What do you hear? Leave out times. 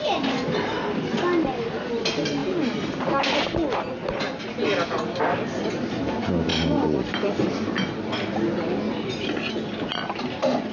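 Busy buffet restaurant.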